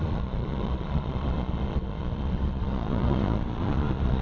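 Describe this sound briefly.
Motorcycle engine running at road speed, its pitch slowly rising and falling with the throttle through the bends, over a steady rush of noise.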